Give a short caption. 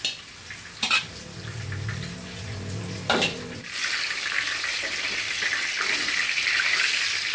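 Stovetop frying: utensils knock and scrape against pans and plates.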